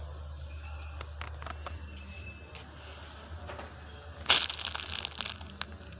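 Rustling and crinkling, as of plastic or fabric being handled close to the microphone, breaking in suddenly with a loud burst about halfway through and followed by scattered crackles, over a low steady hum.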